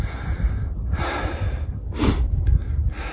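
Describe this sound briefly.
A person breathing heavily close to the phone's microphone, several audible breaths in and out.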